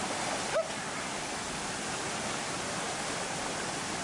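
Steady rush of small waterfalls cascading into a rocky stream pool, mixed with water splashing as people wade and swim through it. A brief sharp sound stands out about a second in.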